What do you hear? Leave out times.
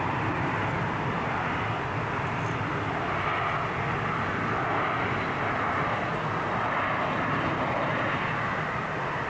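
Embraer 175 regional jet on its take-off roll, its twin GE CF34 turbofans at take-off power: a steady rumble with whining tones that slide down in pitch as it passes.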